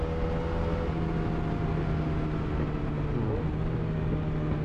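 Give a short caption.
Sport motorcycle with a loud exhaust pulling through the gears in traffic.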